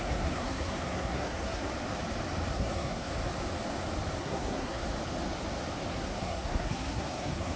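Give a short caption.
Small waterfalls cascading over rock ledges into a pool: a steady rush of falling water, with an uneven low rumble underneath.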